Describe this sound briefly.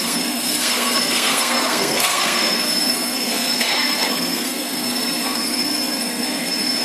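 Square-tube induction quenching line running: a steady industrial hiss and hum with a constant high-pitched whine over it, and a few faint knocks.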